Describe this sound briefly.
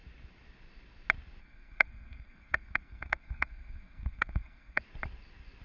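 Mountain bike rolling over a rough, stony dirt trail: a steady low rumble from the tyres, broken by irregular sharp clicks and knocks as the bike jolts over stones.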